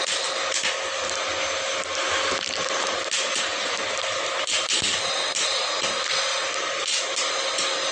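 Stick-welding arc from a small Ryu inverter welder: a steady hiss broken by irregular sharp crackles and pops as the electrode burns on thin steel.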